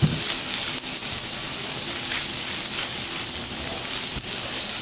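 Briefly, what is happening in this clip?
Halved lobster sizzling on a hot steel teppanyaki griddle.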